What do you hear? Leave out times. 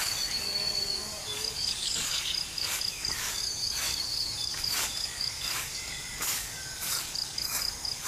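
Outdoor insect chorus.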